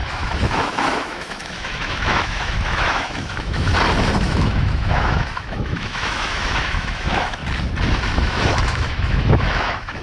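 Skis scraping and hissing over firm snow in a run of turns, each turn bringing a louder swell of edge scrape, with wind buffeting the microphone underneath.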